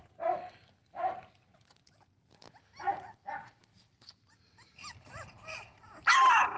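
Four-week-old American bully puppy barking: several short high yaps, then a louder, longer bark a little before the end.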